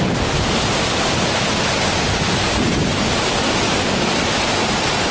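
Heavy downpour: a steady, even hiss of torrential rain falling.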